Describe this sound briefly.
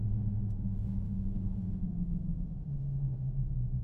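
Car driving on city streets, heard from inside the cabin: a steady low engine hum over road rumble.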